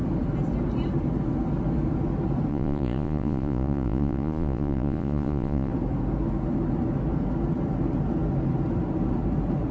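Steady cabin noise of a Boeing 757-300 in flight, heard at a window seat: an unbroken drone of airflow and engines, heaviest in the low end.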